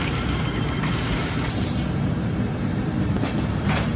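Steady low mechanical rumble of commercial bakery kitchen equipment, with a few faint knocks.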